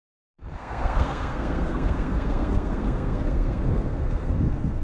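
Wind rushing over the camera microphone on a moving bicycle, with road rumble from riding along the street. It starts abruptly about half a second in and then runs steadily.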